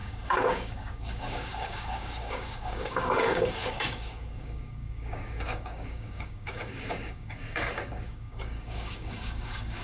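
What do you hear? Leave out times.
Sheldon lathe cross slide cranked by hand: metal sliding and rubbing on the ways and lead screw, with a handful of sharp metallic clicks and knocks.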